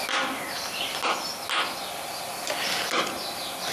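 Four sharp clicks over a steady low hiss as the wires and plugs between an MP3 player and a boombox's line-in hookup are handled and connected.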